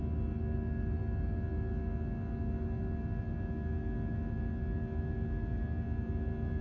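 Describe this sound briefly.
Airbus A320 jet engines heard from inside the cabin at climb power just after takeoff.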